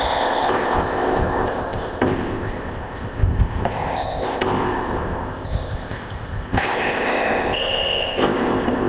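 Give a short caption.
Squash rally: the ball smacks off rackets and the walls again and again, while court shoes squeak and patter on the wooden floor.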